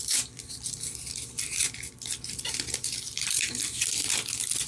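Chocolate bar wrapper being torn open and crinkled by hand in irregular short rustling bursts, with one sharp loud crackle about a third of a second in.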